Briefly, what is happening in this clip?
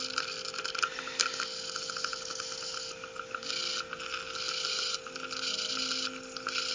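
Dental LED curing light in use, its timer giving a few short, faint beeps as it hardens the bonding composite. Under it runs a steady hum and a hiss that cuts in and out.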